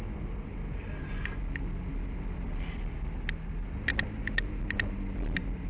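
McLaren 570S's 3.8-litre twin-turbo V8 running steadily, heard from inside the cabin, with a scatter of short sharp clicks about two thirds of the way through.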